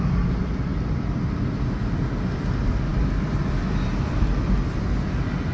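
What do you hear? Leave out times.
A car driving on a busy city road.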